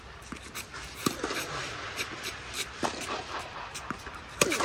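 Tennis balls struck by rackets during a rally on a clay court: three sharp hits, the last the loudest, each with a hollow echo from the dome hall.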